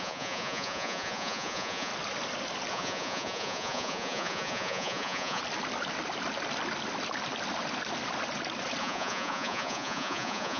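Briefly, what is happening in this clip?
Shallow rocky river rushing and splashing over stones in a steady wash.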